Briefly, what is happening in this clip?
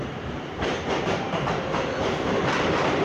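An R188 subway train on the elevated 7 line pulling alongside the platform.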